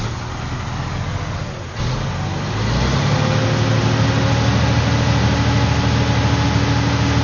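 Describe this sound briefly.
Dump truck engine revved up and held steady to drive the hydraulic hoist as the tipper body rises.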